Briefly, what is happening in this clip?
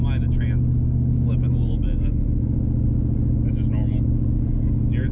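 Whipple-supercharged Coyote V8 of a Ford F-150 running steadily as the truck drives, heard from inside the cab, with short bits of voice and laughter over it.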